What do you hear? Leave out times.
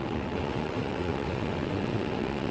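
Iveco Crossway LE CNG city bus idling at a stop: a steady natural-gas engine rumble with a constant faint whine.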